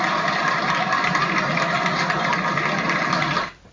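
Applause and hand-clapping from a sitcom playing through a television's speaker, a steady even clatter that cuts off abruptly near the end when the channel is switched.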